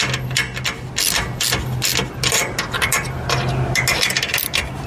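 Hand ratchet with a 7/16-inch deep-well socket clicking in short, irregular bursts as it tightens a nut on an antenna mast clamp.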